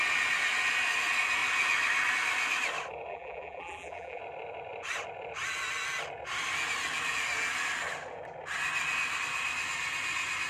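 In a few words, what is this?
RC excavator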